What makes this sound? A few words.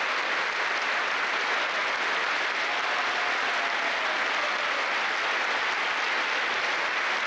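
applause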